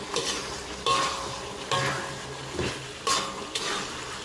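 Beef in a thick black sauce sizzling in a wok while a slotted spatula stirs it. The spatula knocks and scrapes against the wok about five times, each knock followed by a short ring from the pan.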